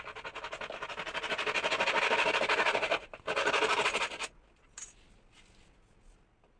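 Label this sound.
hacksaw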